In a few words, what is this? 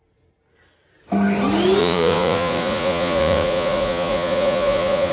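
hand dryer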